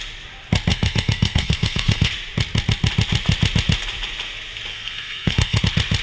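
Airsoft M4-style rifle firing on full auto in three rapid bursts: a long one about half a second in, a second just after, and a shorter one near the end.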